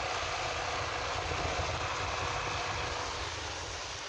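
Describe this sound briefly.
Wind rushing and buffeting over a phone microphone on a moving motorcycle, with the engine running underneath.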